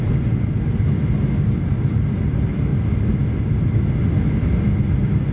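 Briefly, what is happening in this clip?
Steady low rumble of jet engine and airflow noise inside the cabin of a Boeing 737-800 on approach, heard from a window seat near the engine, with a faint steady high whine above it.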